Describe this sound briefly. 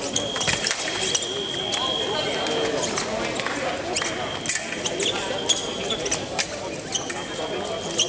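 Fencers' footwork on the piste during a foil bout: quick stamps, thumps and sharp clicks over steady chatter in a large hall.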